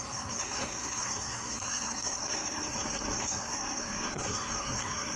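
A steady, high insect trill with scattered short chirps from a flock of birds. A single sharp knock comes about four seconds in.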